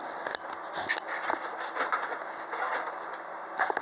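Rustling and handling noise as things are moved about and the handheld camera is jostled, with scattered light clicks and knocks and one sharp knock about half a second in.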